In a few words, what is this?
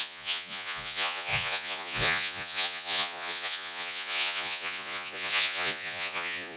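foil wrapper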